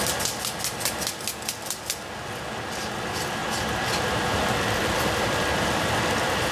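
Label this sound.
frying food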